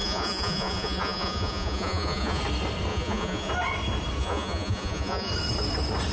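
Polybahn funicular car rolling in on its rails: a steady low rumble with clicks and knocks from the wheels and track, and a high wheel squeal at times.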